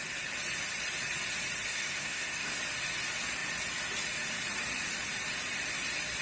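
Steady hiss of water running from a kitchen tap into a sink.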